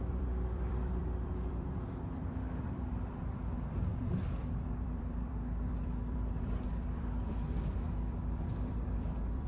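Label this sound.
bus engine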